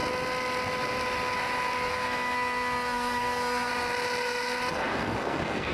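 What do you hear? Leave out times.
RC plane's electric motor and propeller whining at a steady pitch in flight.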